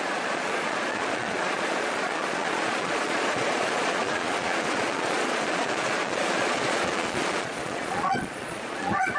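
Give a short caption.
Huge flock of geese calling overhead as a dense, steady clamour.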